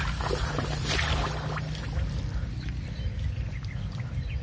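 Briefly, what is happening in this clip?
The engine of a rice combine harvester running with a steady low rumble, under irregular short knocks and wet sounds. The machine is bogged down with its tracks sunk in soft, sticky clay mud.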